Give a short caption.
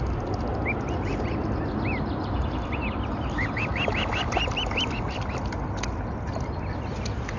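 Mute swan cygnets peeping: short high calls, some single and some in quick runs of several, over a low steady rumble.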